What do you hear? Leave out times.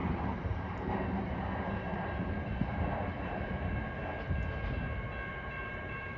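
Sound Transit Sounder commuter train rumbling over the rails as it pulls away.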